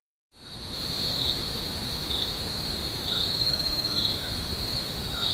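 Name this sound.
cricket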